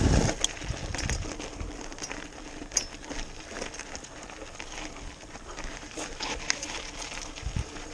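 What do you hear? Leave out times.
Electric BMX bike riding fast over a gravel trail: a steady crunching rush of tyres on loose gravel with a faint steady hum, broken by a few heavy thumps as the bike hits bumps.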